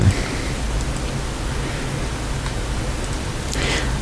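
A single computer mouse click near the end, over a steady low hum and hiss.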